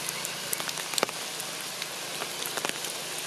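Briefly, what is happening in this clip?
Rain falling on tree leaves: a steady hiss with scattered sharp ticks of single drops.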